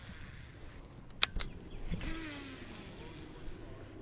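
Baitcasting reel on a cast: a sharp click about one and a half seconds in, then the spool whirring for about a second and a half, its pitch falling as it slows.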